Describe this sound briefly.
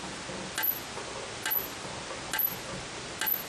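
System Sensor SP1R2475ADA's 24 V, 75 cd strobe flashing.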